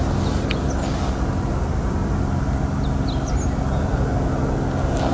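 A steady low engine drone from a motor running somewhere, with a few faint short bird chirps over it. At the very end a 9-iron strikes the golf ball with one sharp impact.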